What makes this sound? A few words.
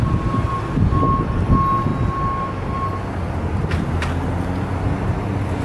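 fire engine siren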